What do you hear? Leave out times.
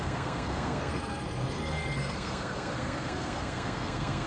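Engines running in slow, dense city traffic.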